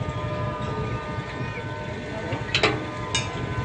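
Distant train approaching on the line: a steady low rumble with a few faint steady tones over it. Two brief sharp sounds come about three seconds in, the first the louder.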